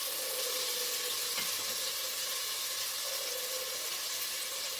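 Tomatoes and whole spices frying in oil in an aluminium pot, a steady sizzle, as the masala is being fried down.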